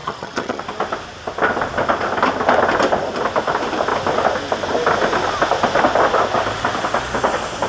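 Open-sided safari ride truck rattling and clattering loudly as it drives on. A dense jumble of knocks and rattles grows louder about one and a half seconds in and holds nearly to the end.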